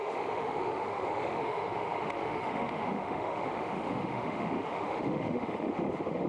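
Plastic penny board's wheels rolling over smooth asphalt, a steady rushing noise with a few faint ticks, mixed with wind on the microphone.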